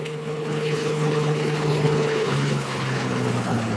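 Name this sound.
car engine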